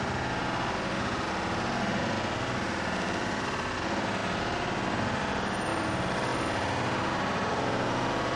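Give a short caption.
Steady rumbling background noise with a faint low hum running under it.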